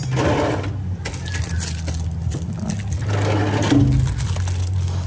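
Rattling and clattering as things are rummaged and a plastic mixing cup is picked up by a metal tool chest, with one sharp clack about four seconds in. A low steady hum runs underneath.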